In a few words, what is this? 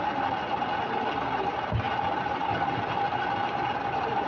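machine hum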